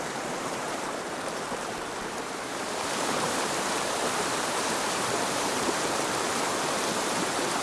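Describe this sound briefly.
Small mountain creek rushing over rocks in a shallow riffle.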